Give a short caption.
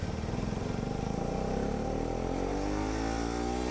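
Bajaj Pulsar RS200's single-cylinder engine with an aftermarket exhaust, accelerating hard.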